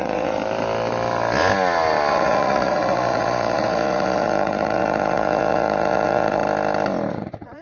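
Homelite 2000 chainsaw's 115 cc two-stroke engine running, its pitch dipping and climbing once about one and a half seconds in, then holding steady. Near the end it is shut off and winds down to a stop.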